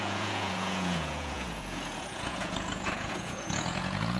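Off-road jeep engine revving hard under load. The revs drop after about a second and climb again near the end, over a steady rush of noise.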